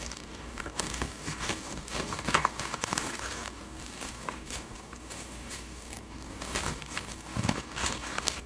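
Crinkling and rustling with small irregular clicks as rice mixed with flying fish roe is squeezed and shaped into rice balls by hand, with a soft knock about seven seconds in.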